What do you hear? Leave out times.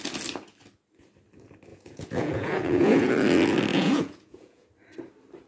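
A soft fabric luggage bag being handled and zipped shut: the fabric rustles and the zip rasps.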